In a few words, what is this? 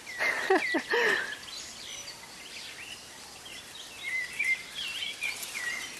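birds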